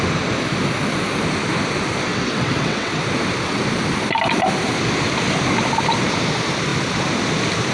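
Two young water buffalo butting heads over a steady outdoor hiss. About halfway through comes a quick run of four or five sharp clacks, typical of horns knocking together.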